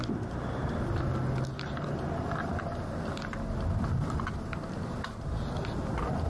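Outdoor street ambience: a steady low rumble with scattered light taps and clicks.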